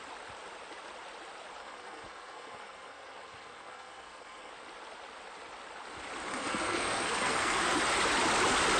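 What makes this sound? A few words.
running water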